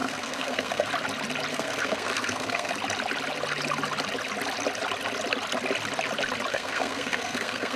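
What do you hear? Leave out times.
A small stream trickling and splashing in little cascades over rocks into a shallow pool, a steady, even water sound.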